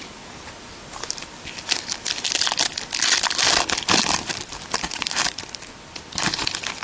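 A hockey card pack's wrapper being torn open and crinkled by hand: crackling bursts of tearing and crinkling start about half a second in, loudest in the middle, with a short pause before more crinkling near the end.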